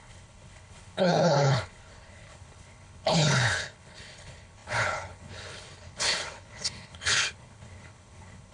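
A man groaning and gasping in pain, dazed just after a car crash: two loud groans with falling pitch, then three shorter, quieter breaths.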